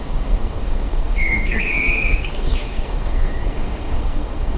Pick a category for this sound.
Soundscapes > Nature